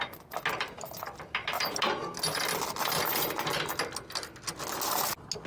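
Steel tie-down chain rattling and clinking as it is handled and hooked up, links knocking against each other in quick irregular clatters.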